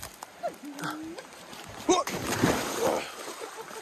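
Shallow stream water splashing and sloshing as a person wades through it, loudest from about two seconds in, with a short vocal grunt or two.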